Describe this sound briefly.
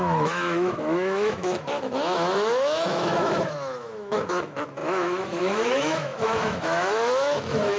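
Drift car engines revving hard, the pitch swooping up and down repeatedly as the throttle is worked, with tyre squeal from the tyres sliding sideways.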